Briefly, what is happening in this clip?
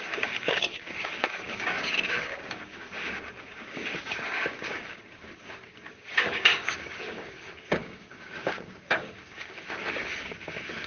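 Gloved hands rustling and fumbling with wire leads.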